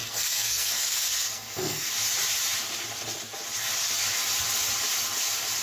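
Grated jaggery being stirred in a kadhai over the heat with a spoonful of water: a steady scraping rub of the stirrer against the pan as the jaggery melts.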